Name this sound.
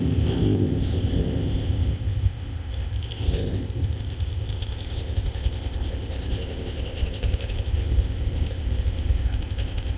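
car engine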